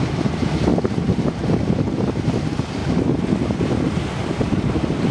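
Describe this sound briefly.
Wind buffeting the microphone aboard a slowly moving boat, with water noise.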